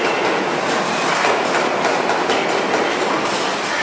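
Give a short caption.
Hydraulic uncoiler running with a steel coil on its mandrel: a loud, steady metallic rattle and clatter.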